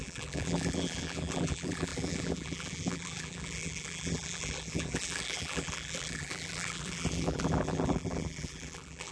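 Tamiya Mini 4WD cars running on a plastic track: small electric motors whirring, with frequent clattering knocks as the cars hit the track's plastic walls and joints.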